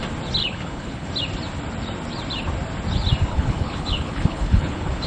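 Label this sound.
bird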